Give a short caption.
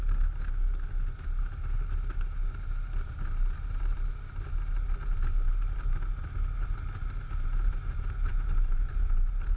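Touring motorcycle riding at highway speed: steady engine drone under a heavy rumble of wind on the microphone.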